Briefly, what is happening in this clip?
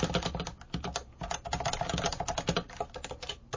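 Fast typing on a Heavy-6 custom keyboard.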